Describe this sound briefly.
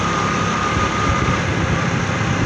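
Motorcycle engine running steadily under way, with road noise, heard from on the moving bike.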